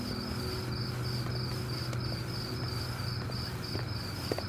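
Crickets chirping in a steady, even rhythm, about two or three chirps a second, over a low hum that slowly fades.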